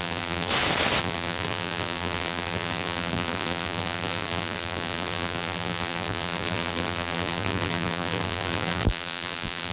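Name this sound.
film soundtrack noise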